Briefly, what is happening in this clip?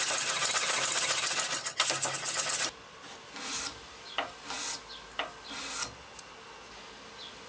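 Sandpaper on a block scrubbed along the flat of a heat-treated steel knife blade held in a vise: a continuous, loud, harsh scratching with a few brief pauses.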